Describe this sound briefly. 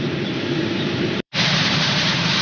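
Steady drone of a dump truck driving at highway speed, heard from inside the cab.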